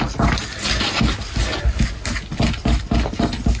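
Wooden craft stick stirring thick acrylic paint and pouring medium in a plastic cup. It makes faint, irregular knocks and clicks against the cup, about four a second.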